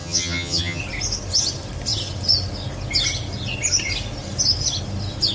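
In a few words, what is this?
bird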